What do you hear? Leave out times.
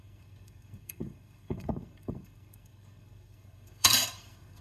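A metal ladle scraping and dabbing minced-meat sauce across a ceramic baking dish in a few soft strokes.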